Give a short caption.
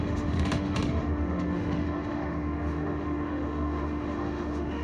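Interior noise of a moving bus: a low engine and road rumble under a steady droning hum that holds one pitch throughout, the loud noise inside the bus.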